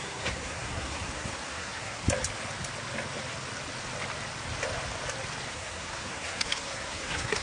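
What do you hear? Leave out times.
Shallow water running and trickling over muddy ground, with scattered light clicks and knocks from a wicker basket being handled and boots stepping.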